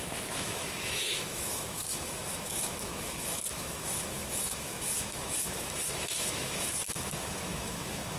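Short dry scrapes and clicks of sticks and tinder being handled in a fire pit, scattered through, with one sharp snap about two-thirds of the way in and a few quick clicks after it.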